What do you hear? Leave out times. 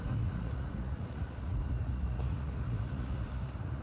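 Wind buffeting a GoPro's microphone, an uneven low rumble, with two faint clicks.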